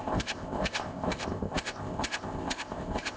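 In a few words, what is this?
stationary engine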